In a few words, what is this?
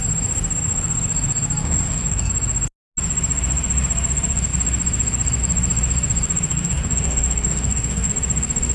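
whine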